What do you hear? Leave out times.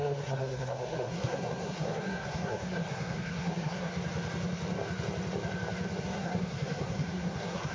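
ATV engine running under heavy load while the quad is bogged nearly to the seat in a deep mud hole, its revs rising and falling as it is worked through the mud.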